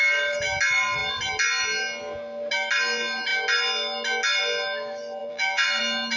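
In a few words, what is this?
church bell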